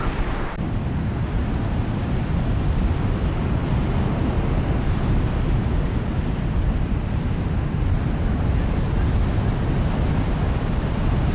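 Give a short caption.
Ocean surf washing onto the beach in a steady rush.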